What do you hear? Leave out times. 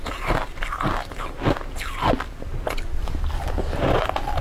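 Crushed coloured ice being bitten and chewed up close.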